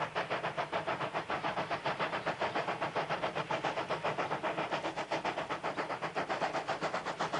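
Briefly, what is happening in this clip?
Queensland Rail C17-class steam locomotive working hard under load, its exhaust beating rapidly and evenly.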